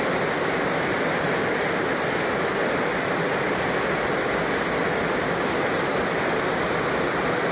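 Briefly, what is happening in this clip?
Fast mountain river rushing over rapids and boulders: a steady, unbroken wash of white water.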